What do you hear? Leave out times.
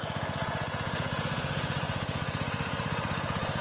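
Two-wheel power tiller's single-cylinder diesel engine running steadily as the tiller churns through wet paddy mud.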